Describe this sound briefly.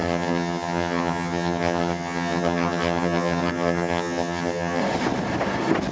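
Steam locomotive running along the line, heard from its own cab side: a steady mix of wheel and running noise with a constant low hum throughout.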